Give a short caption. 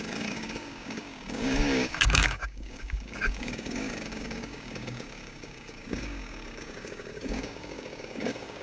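Dirt bike engine running and revving up and down through the woods, its pitch rising and falling with the throttle.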